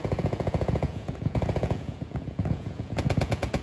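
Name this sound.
machine gun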